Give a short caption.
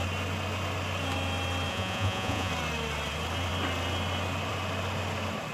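Old Komatsu crawler excavator's diesel engine running at raised revs with a steady low hum and a high whine over it.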